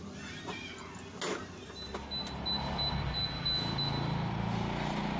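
A sharp click, then from about two seconds in a Sharp J-Tech inverter split-type air conditioner running: a steady low hum with a thin, steady high whine.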